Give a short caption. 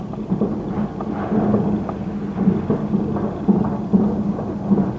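Distant New Year's Eve fireworks: a continuous rumble of many overlapping bangs and crackles, over a steady low hum.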